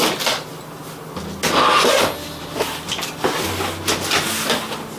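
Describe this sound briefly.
Scissors slitting the packing tape on a large cardboard shipping box and the flaps being pulled open: scattered scrapes and crinkles.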